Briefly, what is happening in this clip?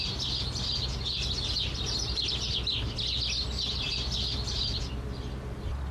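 Vineyard countryside ambience.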